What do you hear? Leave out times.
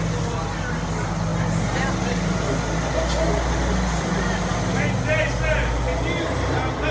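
Steady low rumble of motor vehicles, with indistinct voices over it.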